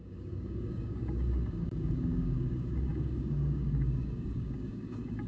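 Sinker EDM machine running with its work tank full of dielectric fluid: a steady low rumble that starts suddenly and stays loud.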